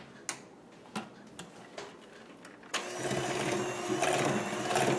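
A few clicks and knocks, then an electric KitchenAid hand mixer runs steadily for about three seconds, its beaters whirring through pudding in a stainless steel bowl, and stops abruptly.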